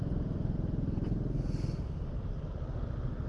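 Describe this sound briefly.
Motorcycle engine running and road noise, picked up by a bike-mounted action camera while riding in slow city traffic.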